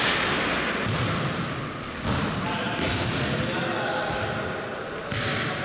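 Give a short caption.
A basketball being dribbled and bouncing on a hard indoor court, with repeated thuds, short high sneaker squeaks and players' voices, echoing in a large gym hall.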